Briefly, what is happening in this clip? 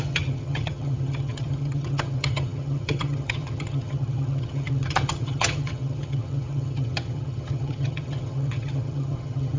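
Computer keyboard being typed on at an uneven, unhurried pace: separate keystroke clicks with short pauses between them, over a steady low hum.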